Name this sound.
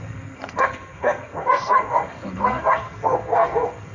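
dog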